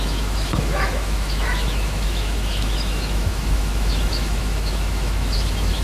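Small birds chirping on and off in short high calls over a steady low rumble of outdoor ambience, with one sharper call about half a second in.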